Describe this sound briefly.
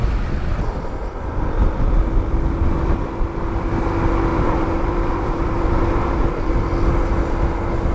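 Riding noise on a motorcycle: steady wind and engine rumble.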